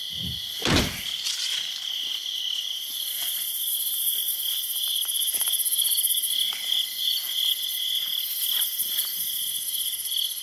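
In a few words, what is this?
car door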